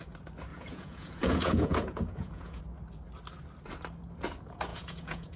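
Pieces of wood dropped and handled on a pile: two heavy wooden knocks close together about a second in, then scattered lighter clicks and knocks.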